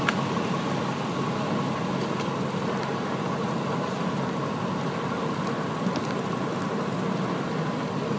Ames, IA, USA - CyRide on campus